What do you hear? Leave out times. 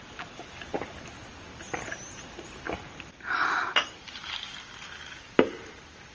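Light, scattered pops and crackles from frankfurters grilling over charcoal on a shichirin's wire grill.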